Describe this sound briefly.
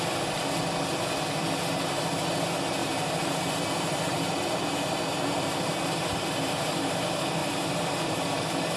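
CNC milling machine spindle running steadily while a small end mill cuts a thin aluminium plate, a constant machine whine made of many steady tones.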